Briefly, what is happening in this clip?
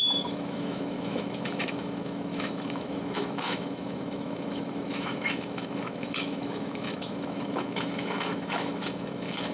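Eating sounds close to the microphone: scattered wet mouth clicks, lip smacks and chewing while biting seasoned corn on the cob from a seafood boil.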